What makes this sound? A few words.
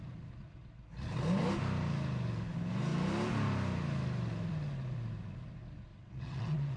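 car engine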